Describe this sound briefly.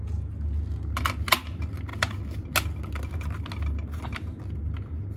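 Clicks and light clatter as an LED track spotlight's plastic adapter is pushed and fitted into its track rail.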